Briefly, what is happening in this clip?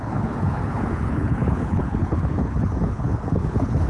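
Road traffic: cars driving past close by, with wind buffeting the microphone in a low, gusty rumble.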